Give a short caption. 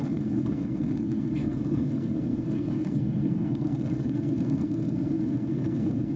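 Boeing 767-300ER passenger cabin noise in flight: a steady, low engine and airflow roar that holds level throughout.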